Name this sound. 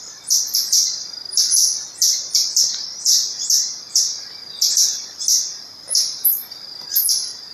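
animal calls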